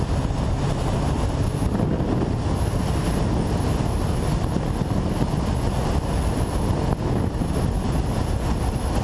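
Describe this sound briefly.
Kawasaki ZZR1400 inline-four motorcycle ridden at speed: a steady rush of wind and road noise over its engine drone, with no let-up.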